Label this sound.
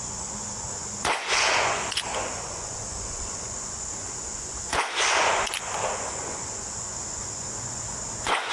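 revolver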